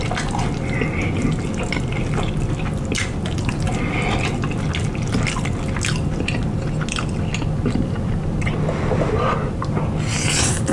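Eating sounds: soft chewing, with small scattered clicks of a metal fork in a glass baking dish of spaghetti. Near the end comes a louder slurp as a forkful of spaghetti goes into the mouth.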